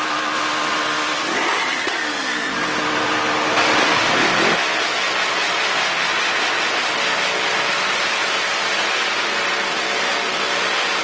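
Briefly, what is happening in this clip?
Several motorcycle engines running and being revved.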